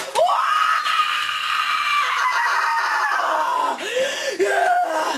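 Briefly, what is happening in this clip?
An angry boy screaming incoherently in a rage.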